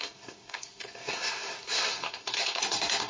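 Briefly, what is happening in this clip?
Typing on a computer keyboard.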